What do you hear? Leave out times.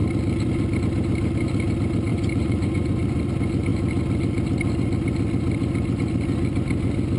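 Motorcycle engine running steadily while cruising, heard up close from the bike itself.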